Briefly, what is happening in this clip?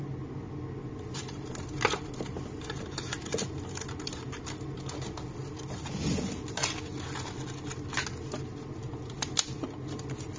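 A steel piston ring being worked over a piston along a plastic-bottle guide strip.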